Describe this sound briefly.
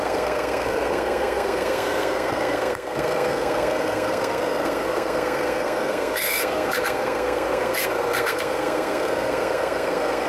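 Super 8 film projector running: a steady mechanical hum.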